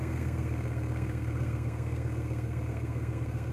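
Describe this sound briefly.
2001 Dodge Viper GTS's 8.0-litre V10 cold-starting.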